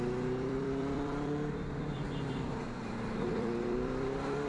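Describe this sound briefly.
Benelli motorcycle engine pulling away and accelerating hard.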